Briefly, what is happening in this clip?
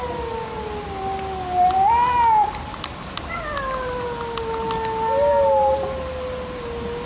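Cats yowling at each other in a face-off: long, wavering wails that rise and fall in pitch, one after another with hardly a break. These are threat yowls of a standoff before a fight.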